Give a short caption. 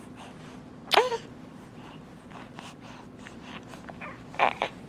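A young infant making a few short coos and grunts.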